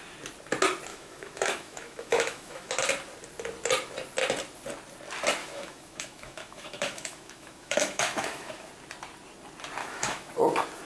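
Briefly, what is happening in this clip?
Kitchen shears snipping through a carp's rib bones.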